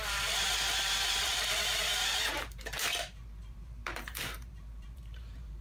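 Makita 18V cordless drill running a step drill bit through thin sheet metal for about two and a half seconds, enlarging a hole a little at a time. A sharp clack about two and a half seconds in and a softer knock a second later.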